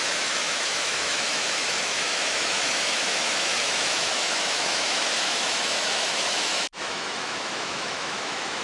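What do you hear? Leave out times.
Waterfall pouring over rock cliffs: a steady rushing noise.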